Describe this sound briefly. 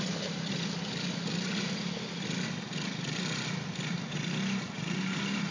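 Small engines of children's quad bikes running with a steady drone as they ride around.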